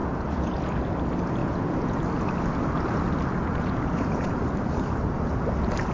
Asker, Norway, at the highway
Nesbru, Norway